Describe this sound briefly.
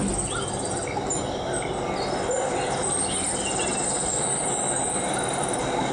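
Insects trilling in repeated short, high-pitched bursts over a steady outdoor background, with scattered bird chirps.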